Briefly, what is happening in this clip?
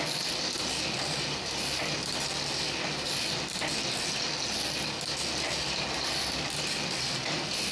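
K'NEX plastic model of an octopus fairground ride running, its plastic gears and parts clicking and rattling steadily.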